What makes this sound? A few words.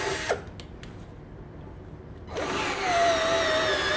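drill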